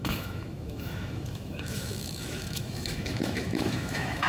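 BMX bike rolling on concrete with a low, quiet tyre rumble, a click just after the start and two sharp knocks a little past three seconds in. A loud scraping noise begins near the end as the bike reaches a wooden ledge.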